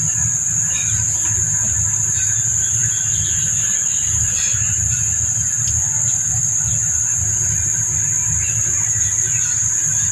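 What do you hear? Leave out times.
A steady, high-pitched insect drone.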